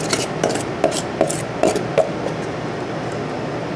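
Metal portion scoop knocking and scraping against a stainless steel bowl while scooping potato pancake batter, about eight sharp clinks with a brief ring in the first two seconds or so, then quieter.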